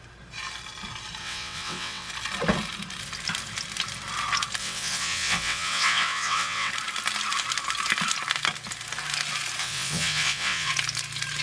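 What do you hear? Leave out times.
Rice-paper-wrapped rice cake and sausage skewers and boiled eggs sizzling in olive oil in a nonstick frying pan, with light taps of a spatula as they are turned.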